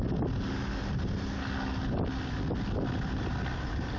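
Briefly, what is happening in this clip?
Steady rumble of road traffic, with wind buffeting the microphone.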